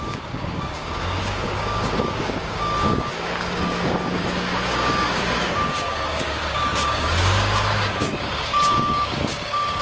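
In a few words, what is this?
backup alarm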